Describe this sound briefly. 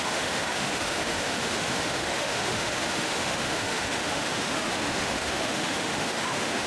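Steady rush of a waterfall, falling water heard at close range.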